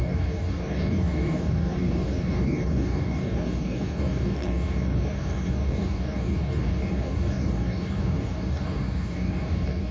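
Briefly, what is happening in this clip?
Cabin noise of an Embraer E195 climbing just after takeoff: its CF34 turbofan engines run at climb power as a steady rumble, with a faint steady whine on top.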